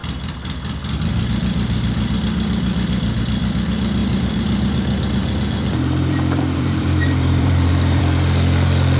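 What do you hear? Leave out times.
ATV engine idling with a steady, even pulse.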